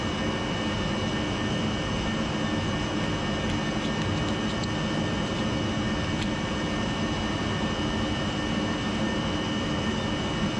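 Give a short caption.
Steady, loud machine noise: a constant drone with a steady high whine over it, unchanging throughout.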